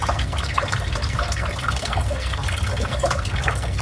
Rue Dinetard, Toulouse, France - after the rain
water, noise, water droplet, water droplet falling from the roof
France métropolitaine, France, 1 November 2021